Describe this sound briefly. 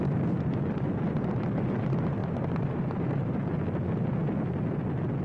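Saturn V rocket's five F-1 engines at liftoff.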